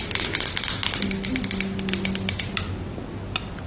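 Long acrylic fingernails tapping rapidly on a glass jar of cherries: quick clicking taps, several a second, that trail off about three seconds in, then one more tap near the end.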